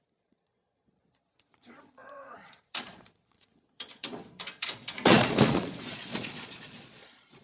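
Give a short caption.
Steel canopy frame with a torn tarp being tipped off a flatbed utility trailer. A drawn-out groaning creak comes first.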